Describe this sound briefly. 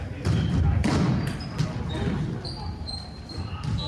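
Echoing volleyball thuds in a gym hall, from the ball being struck and bouncing on the hardwood floor.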